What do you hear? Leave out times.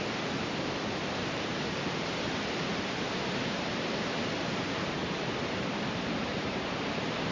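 The Great Falls of the Androscoggin River running high, churning whitewater making a loud, steady rush of water that grows gradually a little louder.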